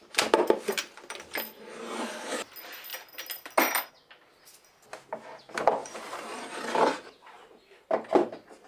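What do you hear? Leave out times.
Irregular wooden knocks, clunks and scraping as plywood cabinet panels and a pine frame are handled and taken apart.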